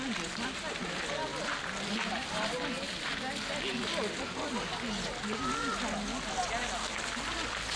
nikkō, tōshō-gu shrine, walkway - nikkō, tōshō-gushrine, walkway
on the walkway to the famous traditional nikkō tōshō-gū shrine, build 1636 - footsteps on the stoney uphill path, two guides explaining the location to japanese visitors
international city scapes and topographic field recordings